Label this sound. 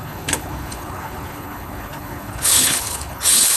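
cordless ratchet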